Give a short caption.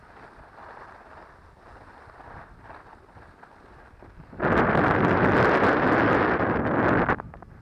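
Skis scraping and hissing over snow in a run of uneven surges as the skier turns down the slope.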